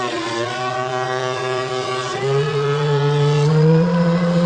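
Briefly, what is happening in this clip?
DeWalt benchtop thickness planer running.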